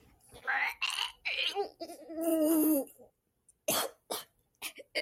Speech > Solo speech
dude, idk im trying to make some baby vomiting or some disgusting sounds also there were no babies included in this recording